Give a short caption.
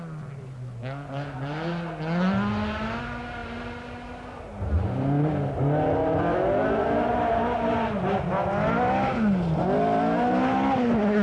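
Rally car engines revving hard, the pitch climbing and dropping again and again with throttle and gear changes.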